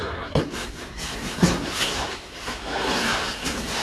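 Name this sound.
backpack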